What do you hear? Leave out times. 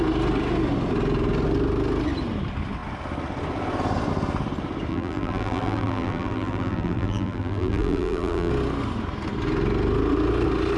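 Yerf-Dog go-kart's 390cc Honda big-block engine under hard throttle on a dirt track.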